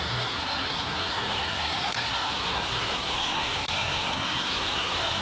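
Steady rushing splash of a pond spray fountain, with one sharp click a little over one and a half seconds in.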